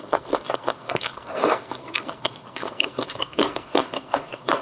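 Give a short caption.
A person eating spicy river snail rice noodles close to a clip-on microphone: steady wet chewing clicks throughout.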